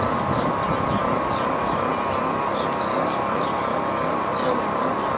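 A steady buzzing tone that wavers slightly in pitch, over a background of outdoor noise, with faint short chirps above it.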